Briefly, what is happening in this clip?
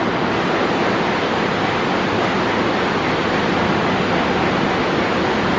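A steady, even hiss of background noise with no speech and no separate events, its level unchanging throughout.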